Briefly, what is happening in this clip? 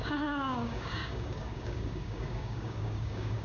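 Caramelising sugar syrup bubbling in a nonstick frying pan, stirred continuously with a metal ladle, just as it begins to scorch. A low steady hum runs underneath.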